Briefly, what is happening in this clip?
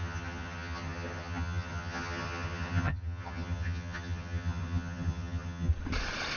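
Whitewater river rushing around a kayak, with paddle strokes and splashing.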